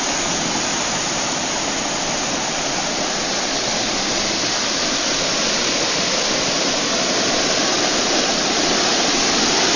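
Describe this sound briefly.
Small waterfall: a steady rush and splash of falling water.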